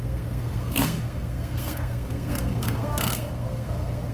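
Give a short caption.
A long fish knife slicing a black porgy fillet off along the backbone, with several short, sharp crunching clicks as the blade cuts through the small bones, over a steady low hum.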